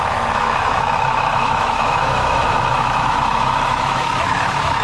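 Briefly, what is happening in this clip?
Reciprocating saw with a Diablo blade running steadily as it cuts through the steel shell of a water heater tank.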